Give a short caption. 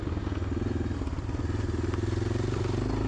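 Enduro motorcycle engine running under way, its pitch stepping up and down with throttle and gear changes.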